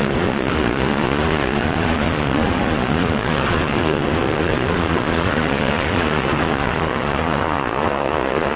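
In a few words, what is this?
jet engine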